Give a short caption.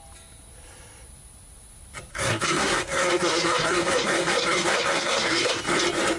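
Pull saw cutting into an ash block held in a vise, in fast back-and-forth strokes.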